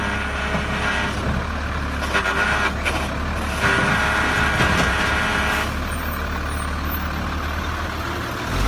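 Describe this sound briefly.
Autocar WXLL garbage truck running at idle while its Labrie Minimax side-loader arm works a cart.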